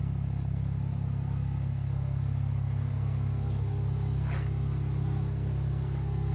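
Compact wheel loader's diesel engine idling steadily, with one brief short higher sound about four seconds in.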